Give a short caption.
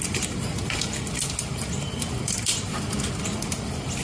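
Budgerigars pecking at a millet spray and cracking the seeds: a faint, irregular run of small sharp clicks.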